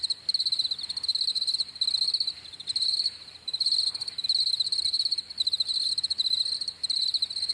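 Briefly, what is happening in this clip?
Field crickets (Gryllus campestris) chirping: a dense, steady run of short, high-pitched chirps from several insects overlapping.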